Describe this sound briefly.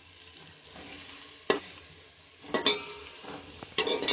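Sliced onions sizzling in hot mustard oil as they soften. A perforated steel ladle stirs them, knocking and scraping against the aluminium pot several times.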